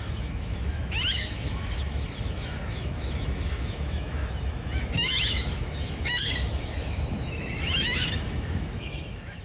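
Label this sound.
parakeet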